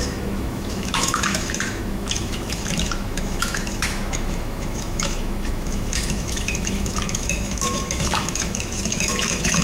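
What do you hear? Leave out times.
Wire whisk mixing batter in a glass bowl, with light clicks and scrapes as the wires knock and drag against the glass.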